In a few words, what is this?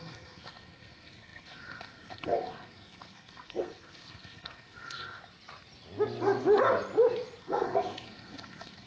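dog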